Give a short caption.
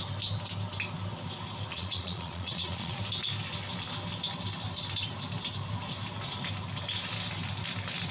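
Garlic and shallot pieces sizzling and crackling in a little hot oil in a wok, stirred now and then with a wooden spatula, over a steady low hum.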